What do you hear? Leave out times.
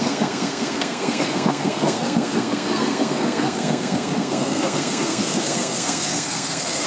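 Passenger train of heritage carriages rolling past at close range, the wheels clicking steadily over the rail joints.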